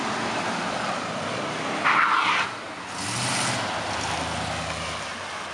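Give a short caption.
Cars driving past with engines running and revving, and car horns honking.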